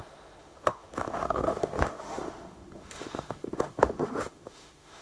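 Handling noise of a phone being moved around: scattered clicks and knocks with a stretch of rustling.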